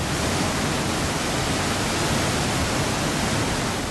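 Waterfall: a steady, even rush of falling white water, cutting in suddenly.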